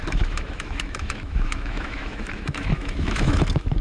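Mountain bike ridden hard up a rocky trail: wind buffeting the microphone, with a quick, uneven run of clicks and knocks from the tyres striking rocks and the bike's chain and frame rattling.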